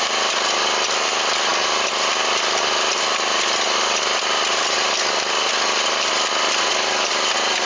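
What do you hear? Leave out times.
Engine of a tobacco transplanting machine running steadily at an even speed while the planter works along the rows, heard close up from on the machine.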